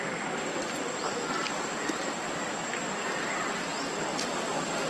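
Outdoor ambience with a steady high-pitched insect drone, plus a couple of faint short rising chirps, about a second and four seconds in.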